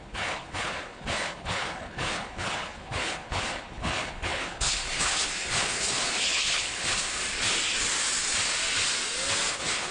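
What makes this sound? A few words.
steam locomotive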